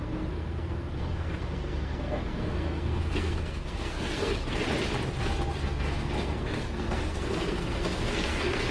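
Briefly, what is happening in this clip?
Inside a moving double-decker bus: a steady low engine rumble, with the body and fittings creaking and rattling throughout.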